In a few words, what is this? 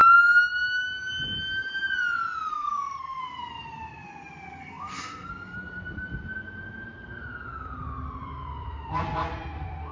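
siren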